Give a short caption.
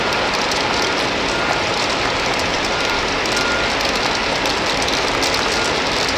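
Heavy rain pouring down steadily in a cloudburst.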